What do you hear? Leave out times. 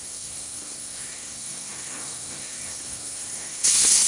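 Prestige pressure cooker whistle.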